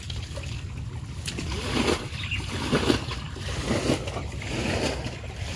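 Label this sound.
water splashing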